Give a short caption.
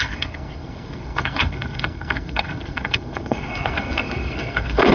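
Bolts being handled and screwed back into a car's plastic center-console trim: scattered small metallic clicks and rattles.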